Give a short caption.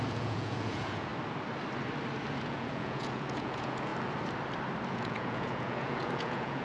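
Steady motor-vehicle rumble and hiss with a constant low hum, and a few faint clicks.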